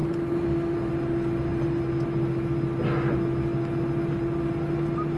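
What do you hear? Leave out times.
Steady cabin drone of an Airbus A340-300 taxiing, its CFM56 engines at low thrust with a constant droning hum. No rise in pitch, so the take-off roll has not begun. A few sharp clicks in the cabin.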